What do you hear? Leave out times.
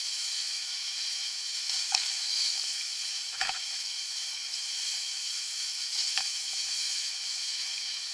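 Steady hiss of water rushing and spraying along the hull of a Buzz sailing dinghy moving fast through choppy water.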